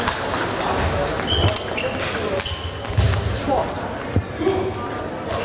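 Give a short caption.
Table tennis hall ambience: indistinct voices echoing in a large hall, with celluloid-type table tennis balls clicking and bouncing at nearby tables and many short high squeaks scattered throughout.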